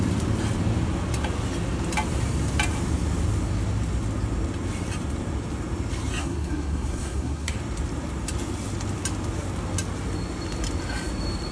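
Metal spatula and scraper blade clinking and scraping on a flat iron griddle as egg-coated bread pieces are cut and turned, with irregular sharp taps, the loudest near the end. A steady low rumble runs underneath.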